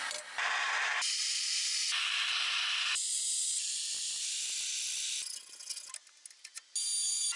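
Metalworking hiss in a string of short edited clips: loud steady hissing that changes abruptly from clip to clip, then drops away about five and a half seconds in to a few faint clicks and one brief hiss near the end.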